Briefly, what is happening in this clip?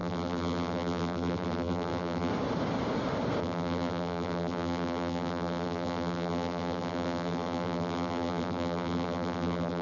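Surf breaking and washing ashore.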